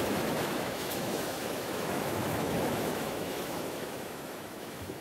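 Wind buffeting the microphone over the rush of sea water around a sailboat under way, a steady noise that fades out near the end.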